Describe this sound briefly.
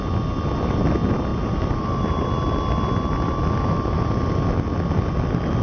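Onboard sound of a Baby Ace RC model airplane in flight: the motor and propeller give a steady high whine over a dense noise of air rushing past the airframe.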